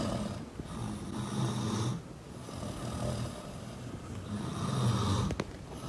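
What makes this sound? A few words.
snoring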